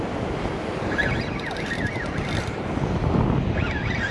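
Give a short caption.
Wind buffeting the microphone over breaking surf.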